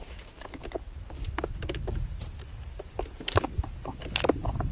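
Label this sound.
clicks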